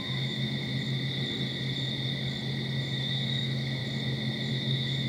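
Night insect chorus: a steady high trill with a fainter, higher chirp repeating about twice a second, over a low steady hum.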